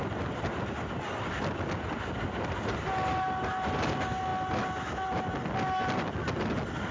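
Train's locomotive horn sounding a multi-note chord for about three seconds, one long blast then two short ones, over the steady running noise of the train and wind at the open carriage window.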